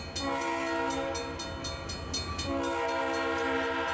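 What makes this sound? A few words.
crossing bell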